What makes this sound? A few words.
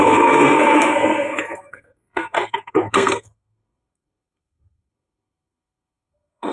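mixer grinder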